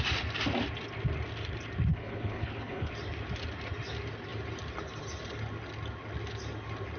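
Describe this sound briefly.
Thin plastic bag rustling and crinkling in irregular bursts as a kitten paws and bites at it, trying to pull a toy out.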